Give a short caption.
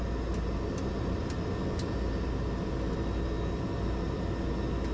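Cessna 208 Grand Caravan's PT6A turboprop engine and propeller running steadily at low taxi power, heard from inside the cabin: a constant drone with a high whine on top.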